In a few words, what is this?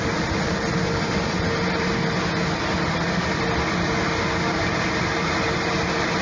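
mist cannon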